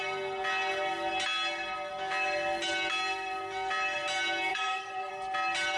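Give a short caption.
Church bells ringing without pause, many quick strokes overlapping into a continuous peal.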